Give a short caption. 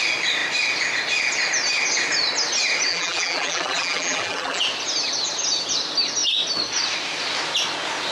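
Morning chorus of many birds chirping and twittering over a steady background rush.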